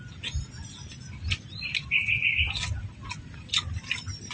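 A bird gives a brief run of chirps about two seconds in, over scattered sharp clicks.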